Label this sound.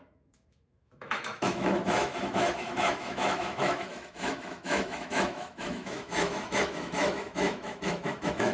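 hand saw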